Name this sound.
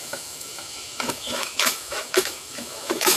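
knocks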